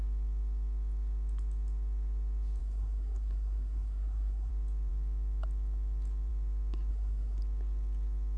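Steady low mains hum, with about a dozen faint, irregular clicks from a computer in use scattered through it.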